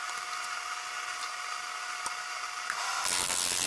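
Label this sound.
wood lathe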